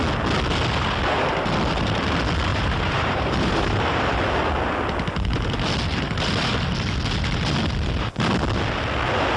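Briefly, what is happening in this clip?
Artillery barrage: continuous firing of heavy guns and shell explosions.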